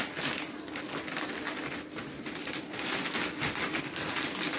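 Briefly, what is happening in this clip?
Red plastic specimen bag crinkling and rustling under the hands as it is wiped down with an alcohol swab, with irregular sharp crackles.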